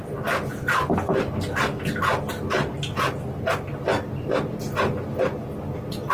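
Close-miked eating sounds: wet smacking clicks of a mouth chewing warm noodles, about three a second at an uneven pace.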